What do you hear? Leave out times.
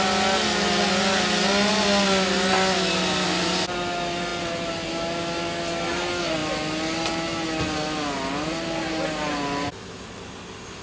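Gas-powered chainsaw running hard, its engine pitch wavering up and down as the chain bites and frees, cutting into a burning house's roof for ventilation.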